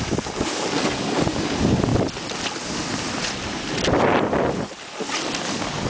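Wind rushing over the microphone while snowboarding downhill, mixed with the board sliding and scraping over chopped snow. The noise surges and eases with the turns, loudest about three and a half seconds in.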